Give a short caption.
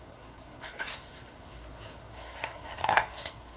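Scissors cutting corrugated cardboard in a few separate short crunching snips.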